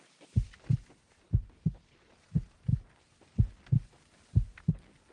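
Rhythmic low double thumps, about one pair a second, each pair a quick beat followed by a second one, like a heartbeat.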